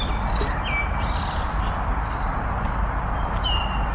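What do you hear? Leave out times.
Several small songbirds chirping and singing, short varied phrases and trills throughout, over a steady low rumble.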